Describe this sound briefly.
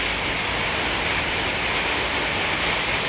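A steady, even hiss of rain that does not change in level.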